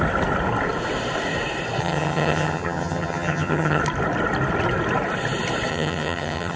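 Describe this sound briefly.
Scuba regulator breathing heard underwater.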